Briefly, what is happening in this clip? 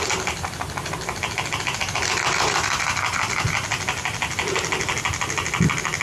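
Tealight-heated pop-pop boat made from can aluminium, its boiler popping in a fast, even putter.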